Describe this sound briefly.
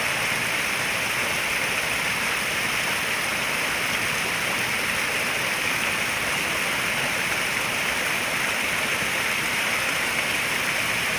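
Running water in a koi pond, a steady even rush with no breaks, like water pouring or splashing in from a small fall or inlet.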